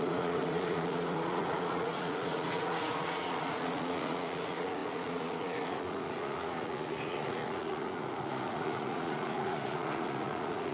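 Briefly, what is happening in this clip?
A pack of 305 winged sprint cars racing on a dirt oval: several 305-cubic-inch V8 engines running hard at high revs, their overlapping notes rising and falling as the cars go around.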